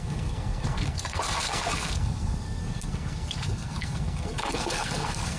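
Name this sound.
fish splashing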